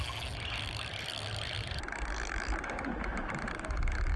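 Spinning fishing reel being cranked to bring in a hooked fish, a fast ratcheting whir from its gears, with wind rumbling on the microphone near the end.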